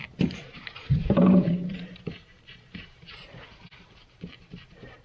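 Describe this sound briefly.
Screwdriver driving the screw back into a Moen faucet valve stem: small metal clicks and light scraping.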